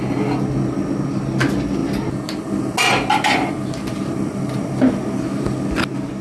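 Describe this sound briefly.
Dishes and cutlery clattering during kitchen work: scattered clinks and knocks.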